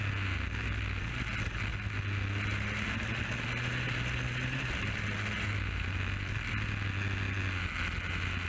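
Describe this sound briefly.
Superkart's two-stroke engine heard onboard at speed, its pitch rising again and again under acceleration and dropping when the throttle is lifted for corners. The engine is being run in.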